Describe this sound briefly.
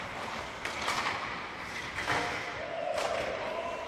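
Ice hockey practice in an arena: skate blades scraping and hissing on the ice in repeated surges.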